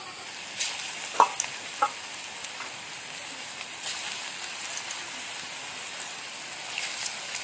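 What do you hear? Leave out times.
Gram-flour-battered ridge gourd pakoras deep-frying in hot mustard oil in an iron kadhai, a steady sizzle.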